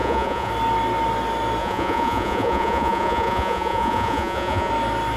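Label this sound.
vacuum cleaner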